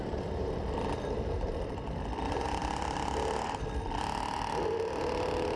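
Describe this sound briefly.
Small two-stroke engine of a gas-powered Go-Ped stand-up scooter running, its buzz shifting up and down in pitch with the throttle, with a few brief dips. Wind rumble on the microphone underneath.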